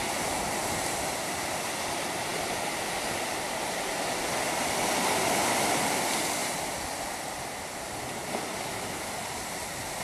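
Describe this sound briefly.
Sea surf: small waves breaking and washing onto the shore.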